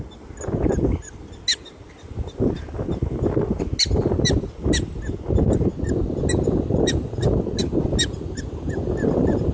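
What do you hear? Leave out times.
Prairie dogs giving many short, sharp, high-pitched chirping barks, repeated irregularly across the colony, over a low, uneven rush of noise.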